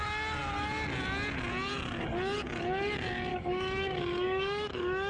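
Snowmobile engine running at high revs as the sled skims across open water, its pitch dipping and rising several times as the throttle is worked.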